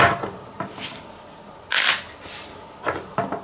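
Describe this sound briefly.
Plastic K'nex construction pieces clicking and snapping as they are handled and pressed together, in scattered small clicks with a few louder snaps and rattles.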